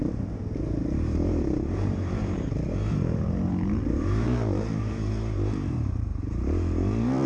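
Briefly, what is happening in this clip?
Dirt bike engine running under load while riding a trail. The throttle opens and closes so the engine note rises and falls.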